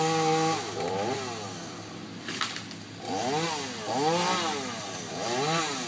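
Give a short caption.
Chainsaw revving.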